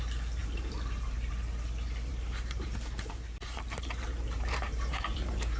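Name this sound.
kitten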